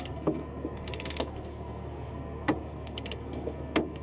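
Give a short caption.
Ratchet chain binder being worked by hand.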